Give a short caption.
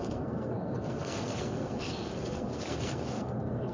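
A plastic bag of northern pikeminnow being handled: several short crinkly rustles as the bag and fish are moved.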